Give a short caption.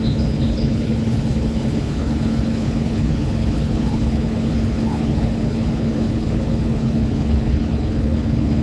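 Steady low rumble with a constant hum underneath.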